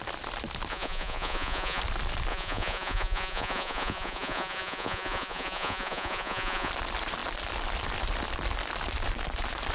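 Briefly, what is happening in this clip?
Steady rain falling on an umbrella overhead: close, distinct drop ticks over the hiss of rain all around.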